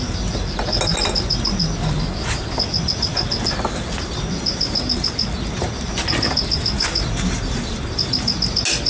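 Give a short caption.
Metal hand tools clinking and knocking on a scooter engine as a nut is worked with a wrench.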